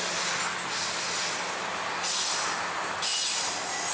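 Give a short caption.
Norfolk Southern intermodal freight train's flatcars loaded with highway trailers rolling past on steel rails.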